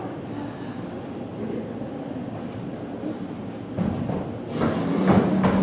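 A performer imitating a motorbike engine with his voice, starting about three and a half seconds in and getting louder.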